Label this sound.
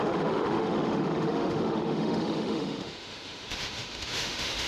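thunder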